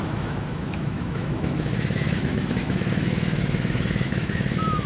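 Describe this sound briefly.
A small engine running.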